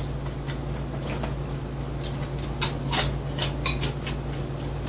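Light clicks and taps of chopsticks and a spoon against bowls and dishes, more frequent and louder about three to four seconds in, over a steady low hum.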